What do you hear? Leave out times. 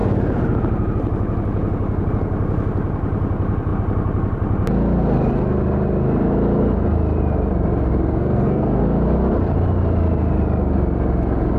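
A 2022 Harley-Davidson Sportster S's Revolution Max 1250 V-twin running through its stock exhaust.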